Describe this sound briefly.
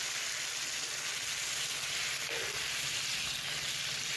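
Water poured into a hot kadai of fried elephant apple and potato paste sizzles loudly as it hits the pan.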